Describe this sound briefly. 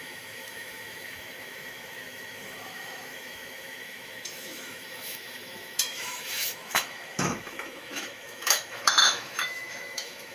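Metal kitchen utensils clinking and knocking against a pan or griddle over a steady hiss.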